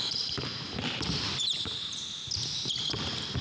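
A basketball bouncing on a hardwood gym court, with short, sharp high sneaker squeaks mixed in among the bounces.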